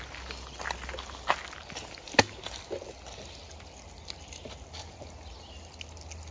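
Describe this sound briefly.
Spring water running from a pipe outlet and splashing onto wet ground, filling a plastic bottle held under the stream, with louder swells of pouring now and then.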